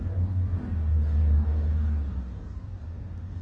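Low, steady engine hum of a large motor vehicle, which drops away sharply about two and a half seconds in.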